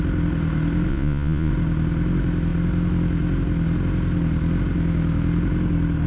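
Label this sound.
motorcycle engine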